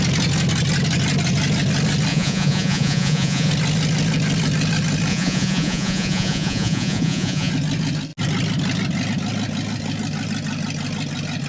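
1960 Chevrolet El Camino's engine running steadily on its old exhaust as the car drives out, a strong low hum with hiss over it. The sound breaks off sharply about eight seconds in and comes back a little quieter.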